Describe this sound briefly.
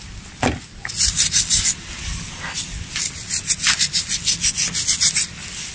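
Knife cutting a raw guinea fowl on a wooden cutting board, with sharp taps of the blade against the board.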